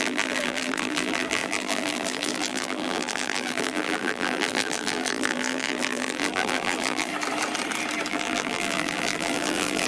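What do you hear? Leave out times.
Electric garden shredder running under load as a leafy branch is fed into it, the motor's hum wavering while the wood crackles and crunches through the cutter.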